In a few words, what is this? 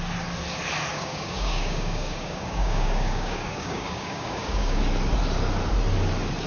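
jet aircraft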